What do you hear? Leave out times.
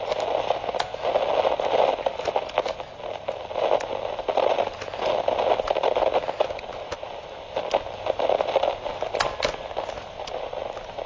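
Light radio static from a vintage portable radio.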